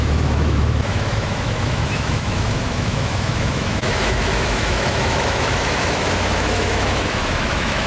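A motor vehicle engine running close by. Its low hum cuts off about half a second in, leaving a steady broad hiss that gets brighter near the end.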